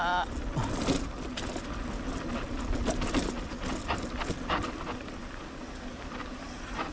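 Mountain bike rolling down a rough dirt trail: a steady low rumble with frequent short clicks and rattles from the bike over bumps.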